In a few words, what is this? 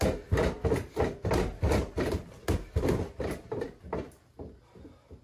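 punching bag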